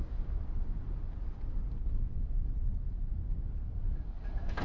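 Steady, loud low rumble of an outdoor street scene, with one short sharp clatter near the end.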